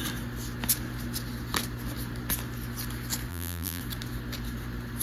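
Topps baseball trading cards being flipped through by hand, one card after another, each giving a faint flick about once or twice a second, over a steady low hum.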